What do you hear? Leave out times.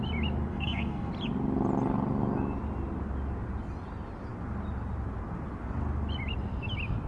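American robin singing: three short phrases of clear, slurred whistled notes, over a low background rumble.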